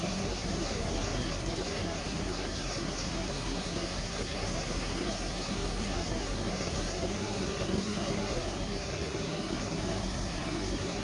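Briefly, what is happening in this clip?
Steady cabin noise inside a moving Gillig 35-foot trolley-replica hybrid bus: drivetrain and road noise with a deep rumble.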